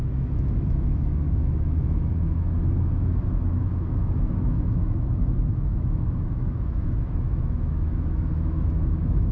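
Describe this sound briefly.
Mazda ND Roadster's four-cylinder engine pulling on a twisty climb, heard from the open cockpit with tyre and wind noise. The engine note rises and falls with the throttle.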